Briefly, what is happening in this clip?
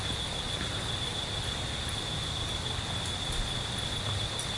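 Insects trilling in one steady, unbroken high note, over a low rumble.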